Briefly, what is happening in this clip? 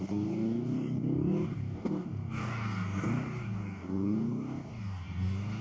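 A Subaru Impreza rally car's flat-four engine revving hard, its pitch climbing and falling again and again as the driver accelerates, shifts and lifts off through a loose-surface section.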